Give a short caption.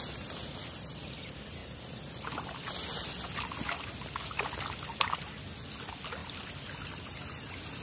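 Steady high-pitched drone of crickets and other insects.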